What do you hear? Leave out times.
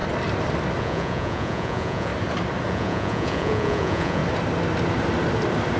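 A pair of English Electric Class 37 diesel locomotives running past, their engine noise growing steadily louder as they approach.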